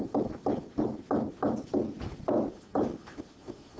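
Pen stylus tapping and scraping on a tablet screen in quick handwriting strokes, about three a second, with one louder stroke about two and a half seconds in; the strokes turn to faint ticks near the end.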